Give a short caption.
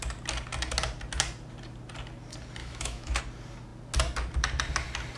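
Typing on a computer keyboard.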